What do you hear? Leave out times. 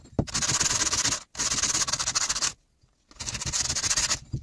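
A small hand wire brush scrubbing rust off an old steel axe head in quick strokes.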